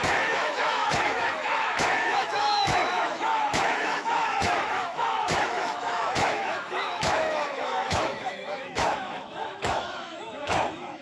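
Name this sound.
chest beating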